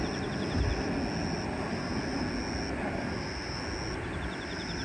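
A series of faint, high, thin calls, each held steady for half a second to a second with short gaps between them. Two quick trills of ticks come about a second in and again near the end, over a faint low rumble of outdoor ambience.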